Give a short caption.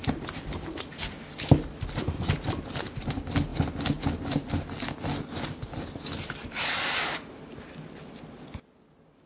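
Cookie dough being kneaded and pressed by gloved hands on a wooden cutting board: quick, close-up rubbing and soft patting against the wood.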